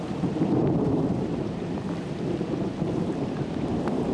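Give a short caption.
Heavy rain falling steadily.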